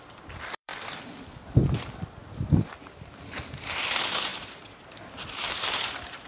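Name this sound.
rake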